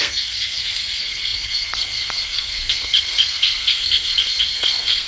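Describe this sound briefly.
A chorus of crickets and other night insects chirring steadily in several high bands.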